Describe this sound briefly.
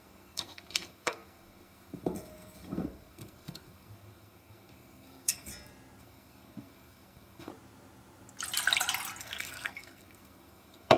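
Radish and pomfret pieces set into a stainless steel pot with small knocks and clinks.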